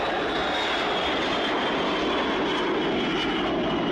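Boeing E-8C's four Pratt & Whitney JT3D turbofan engines at takeoff power as the jet lifts off and climbs away. The engine noise is loud and steady, with a high whine that slowly falls in pitch as the aircraft passes.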